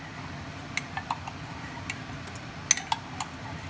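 A metal spoon clinks and taps against a stainless steel saucepan and a mug, a scatter of sharp clicks with a small burst a little before the end. Underneath is a steady low rumble.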